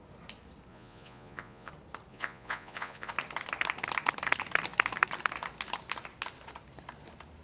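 Audience applause: a few scattered claps that swell into a short burst of clapping in the middle, then thin out again.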